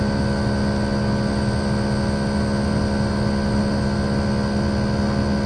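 Outdoor unit of a 9,000 BTU inverter ductless mini split running full tilt: a steady hum with a strong low tone and several fainter higher tones over a hiss.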